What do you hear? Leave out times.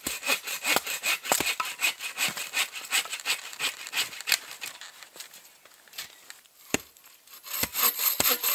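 Hand saw cutting dry dead wood in quick, even back-and-forth strokes: one run of sawing, a short pause.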